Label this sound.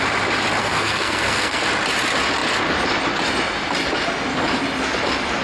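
steam train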